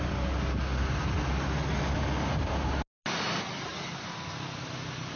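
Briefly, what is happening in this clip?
Low, steady rumble of a distant jet airliner's engines as it climbs away after takeoff.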